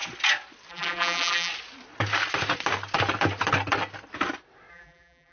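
Sand-and-gravel mix tipped from buckets into a cement mixer's metal drum: stones hissing and rattling against the drum in several pours, a dense clatter from about two seconds in. It stops abruptly about four and a half seconds in.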